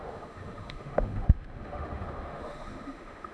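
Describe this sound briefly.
Underwater audio on a scuba dive.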